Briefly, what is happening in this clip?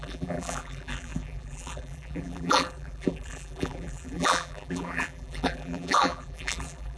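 Pug puppy barking in short, sharp yaps at its own reflection in a mirror, with about five louder barks among quieter ones spread through.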